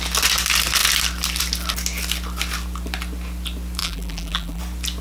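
Shiny plastic wafer wrapper being torn open and crinkled, a dense crackle in the first second and a half, then scattered crinkles and ticks as the wafer is pulled out.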